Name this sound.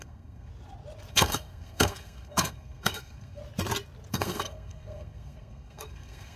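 hoe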